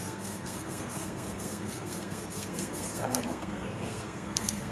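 A hand rubbing a cold wax strip pressed onto the skin of the forearm: repeated soft, scratchy strokes over a steady background hiss, with a couple of small clicks near the end.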